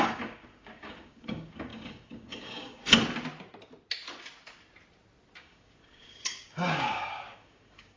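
Hand tools clinking and clanking against the steel strut top-mount bolts in a car's engine bay: a series of separate sharp metal knocks and rattles, the loudest about two and a half seconds in.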